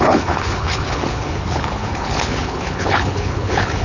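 Footsteps of a person walking through dry grass and fallen leaves, a few irregular crunching steps. There is one sharper click about halfway through.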